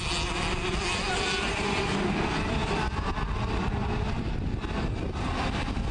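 Several KF2 karts' 125 cc two-stroke engines running at racing speed, their overlapping high engine notes shifting in pitch as the karts pass.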